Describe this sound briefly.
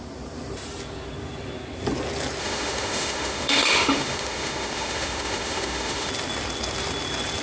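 A cooking utensil knocking against a nonstick pan of boiling pulao rice.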